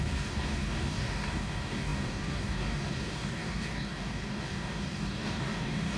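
Freight train of covered hopper cars rolling past a grade crossing: a steady low rumble, heard from inside a car with a few faint wheel clicks.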